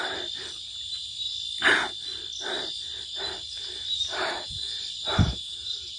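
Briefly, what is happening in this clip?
A steady, high chorus of night insects such as crickets.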